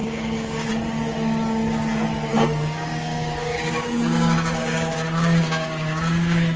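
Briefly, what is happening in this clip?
Electric random orbital sander running against a truck's metal bumper, sanding it down for paint, its motor tone shifting a little as it is pressed and moved over the surface.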